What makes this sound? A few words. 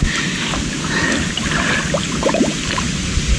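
water splash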